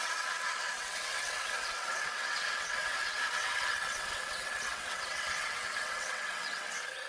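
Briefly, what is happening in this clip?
Homemade table saw, its blade belt-driven by a reused water-pump motor, running with a steady high whine while wood strips are ripped through the blade.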